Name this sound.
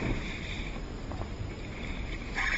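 fishing reel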